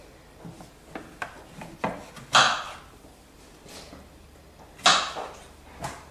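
Kitchen knife slicing strawberries on a plastic cutting board: a string of short taps and knocks as the blade hits the board, the loudest about two and a half and five seconds in.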